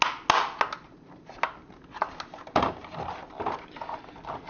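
Hard plastic toy parts clicking, knocking and rubbing against each other as a piece is fitted onto a G.I. Joe Eaglehawk toy helicopter, with several sharp clicks and stretches of scraping between them.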